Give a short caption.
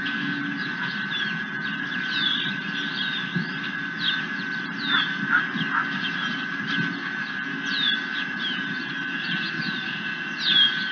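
Birds calling outdoors: many short, high, falling chirps repeating through the whole stretch, over a steady high hum and a low rumble.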